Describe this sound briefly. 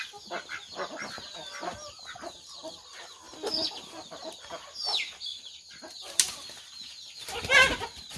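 Chickens clucking on and off.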